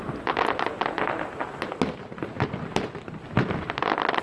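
Fireworks display: aerial shells bursting in a string of sharp bangs, with dense clusters of quick pops about half a second in and again near the end.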